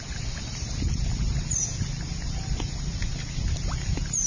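Low rumble with soft sloshes of water as hands work a cast net in the shallows, under a steady high hiss; a short high falling chirp sounds twice.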